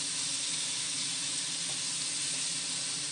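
Chopped onions, tomatoes and cashews frying in oil in a nonstick pan: a steady sizzle, with a faint scrape or two of a wooden spatula stirring them.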